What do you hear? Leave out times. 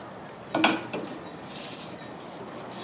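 Metal clanks and knocks as a go-kart's rear axle is slid back through its bearing carriers.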